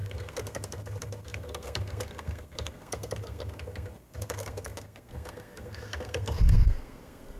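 Typing on a computer keyboard: an uneven run of key clicks, with one louder low thump about six and a half seconds in.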